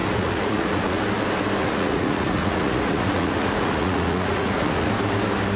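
Steady low hum with an even hiss over it, unchanging throughout: the background drone of running machinery in the room, like an air conditioner.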